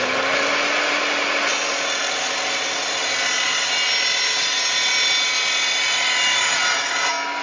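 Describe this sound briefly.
Evolution R255SMS sliding mitre saw motor whining as it climbs to speed.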